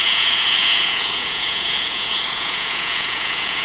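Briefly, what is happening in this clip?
Helicopter on the ground with its turbine engines running and rotor turning.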